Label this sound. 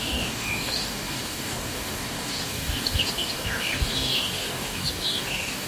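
bird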